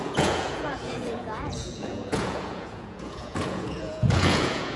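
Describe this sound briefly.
A squash rally.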